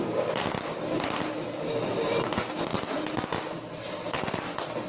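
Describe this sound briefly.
Fireworks display: a continuous, irregular stream of bangs and crackling from aerial rockets and shells bursting overhead.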